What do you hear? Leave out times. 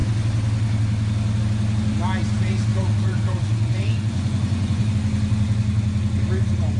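1973 Plymouth Scamp's V8 engine idling steadily.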